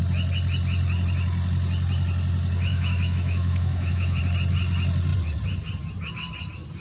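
A low, steady engine hum that fades away about five seconds in. Under it runs a steady high-pitched insect buzz and repeated quick series of short chirps.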